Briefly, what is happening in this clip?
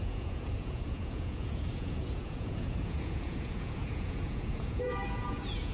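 Outdoor background of a steady low rumble.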